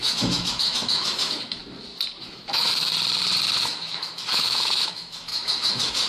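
Airsoft guns firing on full auto: a fast rattle of shots, then a louder burst of about a second near the middle and a shorter burst soon after.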